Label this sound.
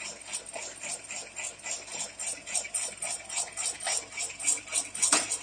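slicing machine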